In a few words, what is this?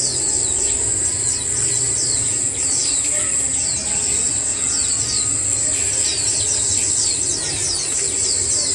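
insects and birds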